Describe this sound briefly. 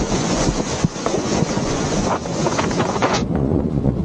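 Rough sea churning and breaking past a sailing yacht, with wind buffeting the microphone.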